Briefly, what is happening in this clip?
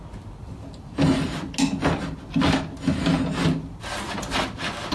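Height-adjustment handwheel of a Grizzly G0458Z drum sander being cranked to set the drum height, with a rough rubbing, rasping sound.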